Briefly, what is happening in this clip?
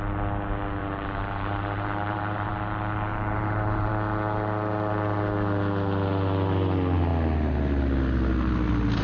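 Light sport seaplane's propeller engine running steadily as it approaches low over the water, growing louder.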